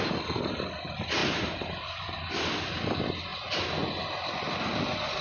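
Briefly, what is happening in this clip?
Heavy diesel tractor truck hauling a low-loader trailer with a large booster pump, setting off and driving slowly forward. Its engine runs loud and steady.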